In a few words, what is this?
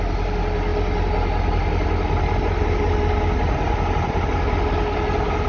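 diesel locomotive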